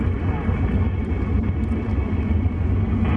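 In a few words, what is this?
CB radio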